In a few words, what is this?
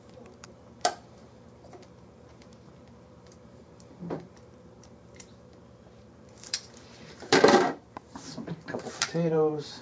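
tongs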